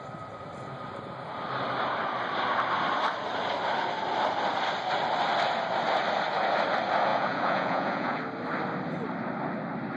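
The Blue Angels' F/A-18 Hornet jets roar past in a tight formation. The roar swells about one and a half seconds in, and a whine falls steadily in pitch as the formation goes by.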